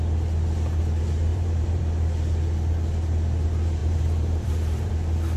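A steady low motor hum, an engine or pump running without change.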